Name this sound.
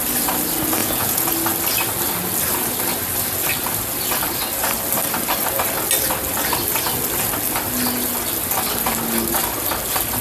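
frying food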